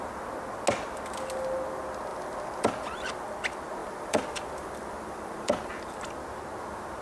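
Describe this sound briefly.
A hatchet chopping at the lower end of a wooden stake.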